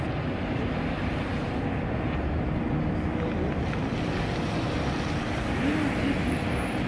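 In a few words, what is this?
fountain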